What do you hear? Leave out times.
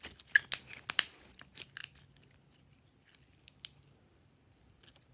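Plastic carrot-shaped toy capsule and the glossy green slime inside it being handled: scattered sharp clicks and crackles.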